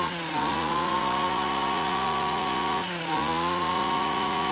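Komatsu brush cutter's small two-stroke engine running at high revs on the throttle, which is eased off and opened again twice; the revs start to fall near the end.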